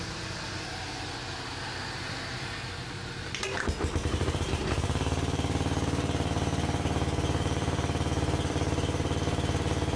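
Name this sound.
tractor engine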